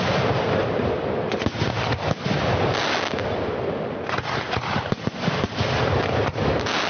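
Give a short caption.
Fireworks display: a dense barrage of aerial shells bursting.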